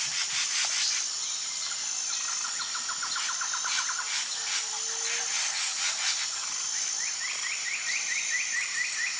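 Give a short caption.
Birds chirping.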